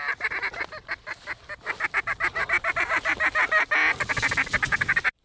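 Duck calling in a fast, even chatter of about ten short notes a second, building louder toward the middle and stopping abruptly about four and a half seconds in.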